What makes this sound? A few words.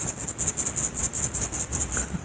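plastic bag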